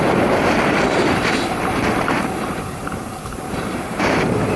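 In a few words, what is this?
wind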